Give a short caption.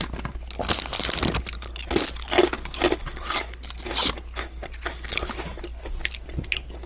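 A crisp fortune cookie being crunched and chewed, in scattered, irregular sharp crunches.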